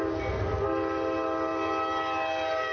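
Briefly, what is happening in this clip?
Amtrak GE Genesis passenger locomotive sounding its horn for a grade crossing.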